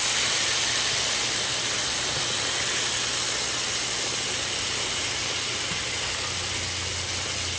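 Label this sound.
frying pan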